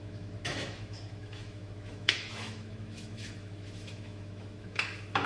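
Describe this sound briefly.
Spice shaker of chili flakes and a salt grinder handled and shaken over a mixing bowl: a few short rattles and clicks.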